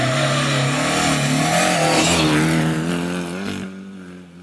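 Historic rally car passing close by at speed, its engine revving hard with the note rising and falling. The pitch drops as it goes past about two seconds in, and the sound falls away sharply after nearly four seconds.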